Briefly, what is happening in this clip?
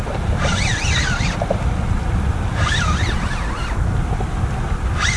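Wind buffeting the microphone, with four short spells of a spinning reel's gear whine rising and falling in pitch as a hooked fish is reeled in on a light rod.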